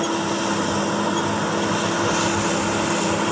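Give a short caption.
Diesel engine of a hydraulic excavator running steadily while it pushes a mired motor grader, with a faint high whine that slowly rises and falls in pitch.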